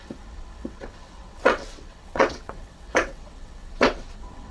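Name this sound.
pop-it toy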